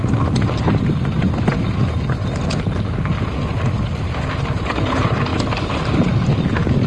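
Wind rumbling on the microphone, with scattered light clicks and taps throughout.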